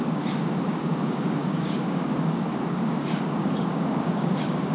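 Steady rush of flowing river water, with a faint short animal call repeating about every second and a half.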